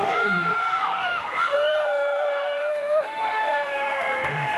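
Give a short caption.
Football spectators shouting and cheering, many voices yelling over one another, some holding long drawn-out yells, as a ball carrier breaks through and scores.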